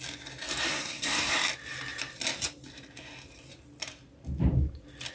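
Tangled metal jewelry chains rubbing, rustling and clinking as they are handled and pulled apart on a wooden tabletop, with scattered small clicks and a low thump about four and a half seconds in.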